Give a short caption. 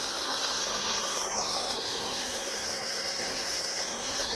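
Steady hiss of a Holi colour smoke stick burning and spewing smoke.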